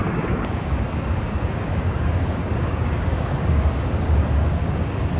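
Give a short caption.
Steady low rumble and hiss of vehicle noise, even throughout.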